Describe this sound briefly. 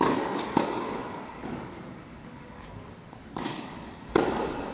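Tennis rally.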